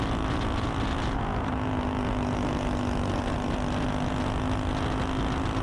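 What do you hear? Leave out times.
Racing kart engine heard from on board, running hard and steady at speed, its pitch dipping briefly a few times and climbing back.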